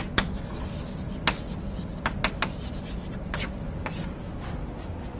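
Chalk writing on a blackboard: a faint string of short sharp taps and brief scratchy strokes as the chalk is pressed and drawn across the board.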